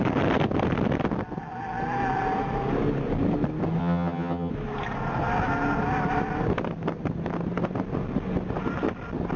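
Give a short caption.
Mini Cooper S four-cylinder engine heard from inside the cabin under hard driving, repeatedly revving up and dropping back.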